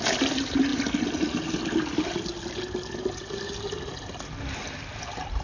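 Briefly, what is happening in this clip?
Water poured from a plastic jerrycan into a jug, its pitch rising slowly as the jug fills. Later come a few sharp knocks and splashes as a metal bowl is handled and rinsed over a plastic basin.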